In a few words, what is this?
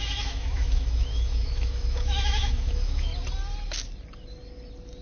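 goat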